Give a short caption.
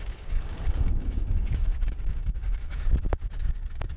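Model T rail speeder running along a rail track: a steady low rumble of its engine and wheels on the rails.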